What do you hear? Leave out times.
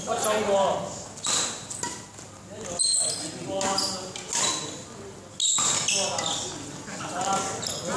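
Court shoes squeaking and footfalls thudding on an indoor badminton court floor during shadow footwork runs: irregular sharp stamps of lunges and recoveries, echoing in a large hall.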